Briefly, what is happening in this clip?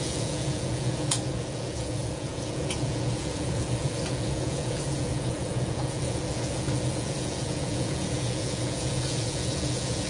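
Crab pieces sizzling steadily as they fry in a wok, over a steady low hum. A few short clicks of the tongs against the pan come as the pieces are turned.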